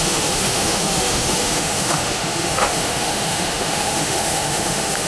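Beans and vegetables sizzling as they fry in a pan on a portable gas stove and are stirred, with two light clicks around the middle.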